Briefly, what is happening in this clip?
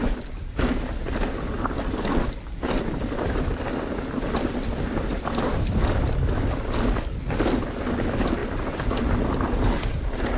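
Wind rushing over the microphone as a mountain bike rolls downhill on a rough trail, with frequent knocks and rattles from the tyres and bike over rocks.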